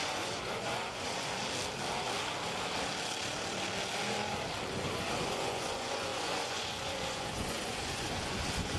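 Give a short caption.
Several demolition derby cars' engines running and revving at once, their pitches rising and falling over one another.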